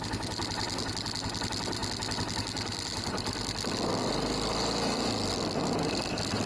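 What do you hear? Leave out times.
ATV (quad) engine running steadily as the quad rides along a snow-covered track.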